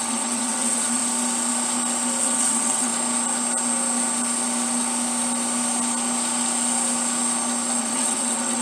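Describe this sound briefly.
Wood lathe running at a steady speed with a steady motor hum and whine while a paper towel wipes the spinning blank.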